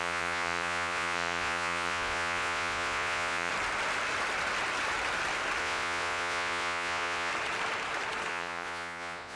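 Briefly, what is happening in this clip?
Audience applauding.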